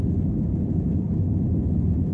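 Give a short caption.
Steady low rumble of an airliner's jet engines and rushing air, heard inside the passenger cabin as the plane climbs after takeoff.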